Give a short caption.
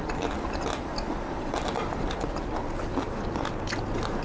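Close-miked chewing and biting of fried tofu and fried sausage pieces from a bún đậu mắm tôm platter, with many small sharp crackles throughout.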